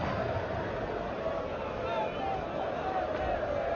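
Steady background murmur of a cricket crowd in the stands, with faint distant voices and no single loud event.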